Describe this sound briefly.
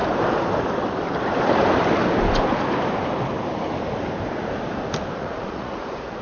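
Sea water washing and lapping around shoreline rocks.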